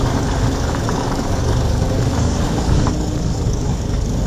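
Vehicle engines running steadily with a low rumble, from a working forklift and a semi truck.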